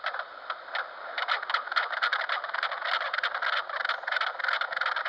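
Mink frogs calling: a run of quick, knocking clucks like hammering on wood far off, sparse at first and then a dense, rapid patter from about a second in.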